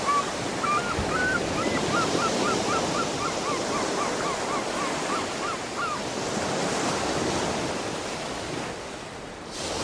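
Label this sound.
ocean waves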